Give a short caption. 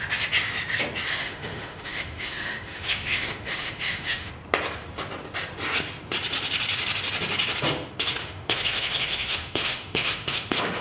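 Sandpaper rubbed by hand over the unfinished wooden handle of a boning knife: a run of quick back-and-forth rasping strokes.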